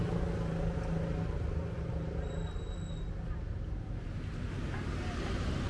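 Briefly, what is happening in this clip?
Steady street traffic rumble.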